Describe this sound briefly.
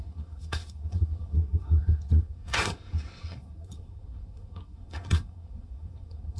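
Screws being backed out of a Nuprol airsoft M4 version 2 gearbox shell with a T-handle hex key and set down on the work mat: scattered light clicks and knocks of metal, with a couple of brief rustles of handling.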